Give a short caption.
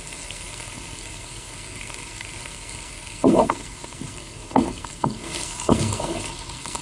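Onions with garlic and ginger frying in a pan, a steady low sizzle.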